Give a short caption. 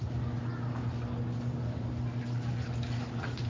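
Clothes being scrubbed and swished by hand in a basin of water, with scattered small splashes and rubbing.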